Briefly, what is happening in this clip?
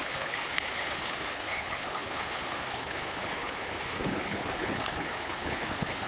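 Crane engine running steadily as it lowers a motor yacht on its slings into the water.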